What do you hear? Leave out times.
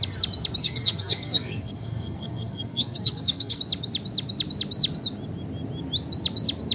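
White-headed munia singing.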